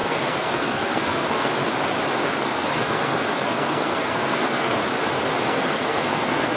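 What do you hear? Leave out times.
Heavy typhoon rain pouring steadily on foliage and a roof: a loud, even hiss that doesn't let up.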